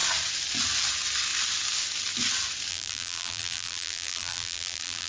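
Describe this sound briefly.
Egg fried rice sizzling in a non-stick wok while it is stirred and tossed with a wooden spatula, with soft scrapes and knocks of the spatula.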